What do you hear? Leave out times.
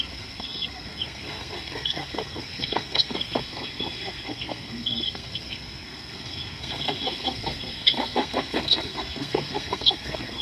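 Bush ambience: small birds chirping over a steady high-pitched drone, with a dense, uneven patter of soft clicks and crackles throughout.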